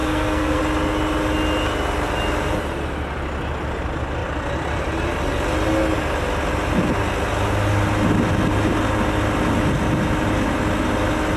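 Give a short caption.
Truck engine running steadily to drive the hydraulic cranes of a Hammar 195 HB truck-mounted sideloader as it lowers a 20 ft container onto its deck, a steady droning hum.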